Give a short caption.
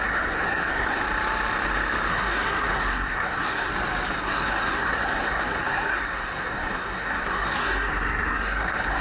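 Go-kart engine running hard from the driver's seat, its pitch and level rising and falling as the kart accelerates and eases off for the corners, with short dips in level several times.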